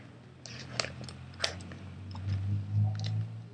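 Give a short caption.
Scissors cutting slowly into a paper envelope: a few irregular, faint snips and paper crackles, with pauses between cuts.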